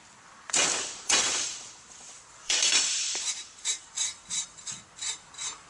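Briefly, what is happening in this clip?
Wrench clicking and clanking on the brass temperature senders as they are unscrewed from a Toyota 22RE aluminium intake manifold.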